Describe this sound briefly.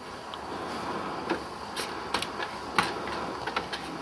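A wooden shed door being unlatched and swung open: scattered light clicks and knocks over a steady outdoor hiss.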